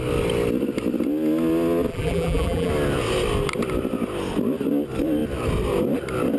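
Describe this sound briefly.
Two-stroke Honda dirt bike engine under hard riding, revving up and dropping off again and again as the rider accelerates, shifts and backs off over the jumps, heard from the rider's helmet camera.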